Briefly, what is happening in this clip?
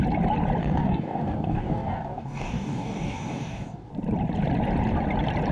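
Scuba regulator breathing heard underwater.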